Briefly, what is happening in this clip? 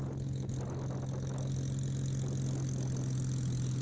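Vintage piston-engined fighter aircraft engines running loudly at close range, a steady deep note.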